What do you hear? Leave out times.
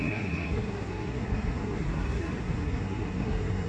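Siemens ES64U4 (EU44) electric locomotive standing or just starting off, its electrical and cooling equipment giving a steady hum with a steady whine.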